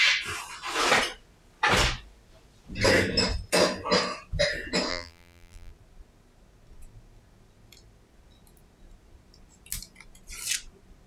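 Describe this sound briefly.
Handling noises from small phone repair parts: a scatter of sharp clicks, taps and short rustles.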